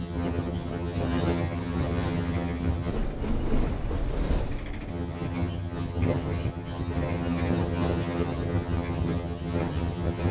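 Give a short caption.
Cabin sound of a Scania K230UB single-deck bus under way: its five-cylinder diesel engine and road noise. Knocks, creaks and rattles come from the body and fittings.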